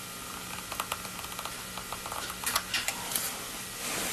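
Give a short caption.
Small Phillips screwdriver clicking and scraping against the captive screws of an iMac's metal RAM-access cover: a few scattered sharp clicks.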